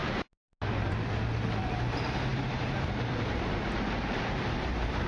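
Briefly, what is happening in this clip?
City street traffic noise with wind rumbling on the microphone.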